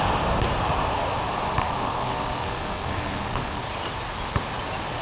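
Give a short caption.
Basketball thudding off the hoop and ground a few times, faint and irregularly spaced, over a steady background hiss.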